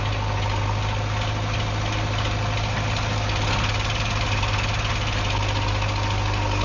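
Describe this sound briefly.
Diesel engines of a tractor and a backhoe loader running hard under load as they try to move a stuck trolley out of mud. The sound is a steady low drone.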